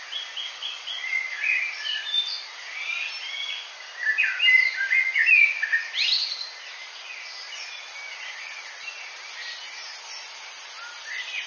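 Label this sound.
birds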